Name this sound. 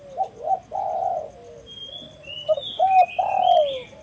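dove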